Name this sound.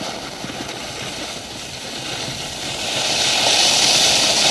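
skis on snow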